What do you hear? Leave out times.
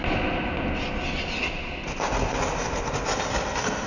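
Chalk writing on a blackboard: a scratchy rubbing of the stick across the board, broken by a series of sharp taps as the chalk strikes the surface.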